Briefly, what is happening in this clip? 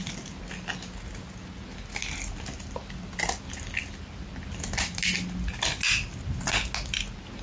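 Dry, hard soap crunching and cracking.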